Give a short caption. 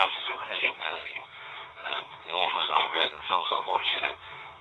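A ham operator's voice received over a D-STAR reflector and decoded by the Dude-Star software, heard from the computer's speaker.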